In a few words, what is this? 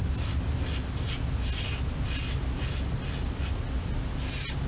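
razor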